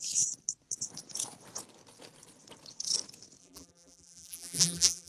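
Scattered faint clicks and crackles of small objects being handled close to a phone microphone, with a brief murmur about four and a half seconds in.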